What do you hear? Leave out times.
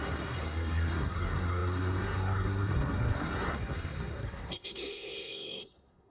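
Motorcycle engine and road noise while riding, the engine pitch rising as it accelerates.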